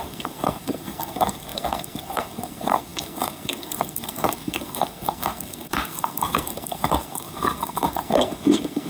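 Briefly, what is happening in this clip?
Close-miked biting and chewing of a hard, crumbly grey chunk: a steady stream of sharp crunches and crackles as it breaks between the teeth, with a few louder cracks.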